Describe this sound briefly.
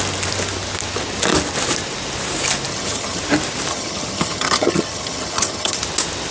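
Large cardboard shipping box being handled and shifted on wooden boards: scattered knocks and scuffs of cardboard.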